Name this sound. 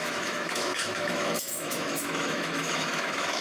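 hammer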